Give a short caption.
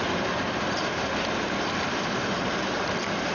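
Steady rumble of a Coast Guard ship's engines and thrusters as it manoeuvres in close to berth.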